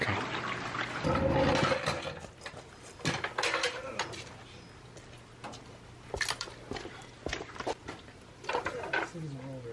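Heavy rain falling, with scattered knocks and clinks of metal as a steel floor jack and jack stands are handled, and a louder rustling stretch about a second or two in. A faint steady low hum runs underneath.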